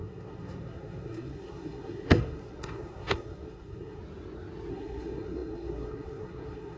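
An Audi A4's rear door being opened: one sharp clunk about two seconds in, then two lighter clicks a second later, over a steady low hum.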